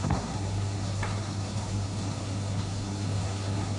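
A sofrito of chopped onion, carrot and celery softly sizzling in olive oil and butter in a frying pan, steady throughout, with two faint ticks in the first second and a half.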